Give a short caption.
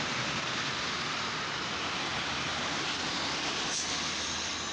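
Steady road traffic on a wide multi-lane boulevard: a constant hiss of tyres with engine noise from passing cars.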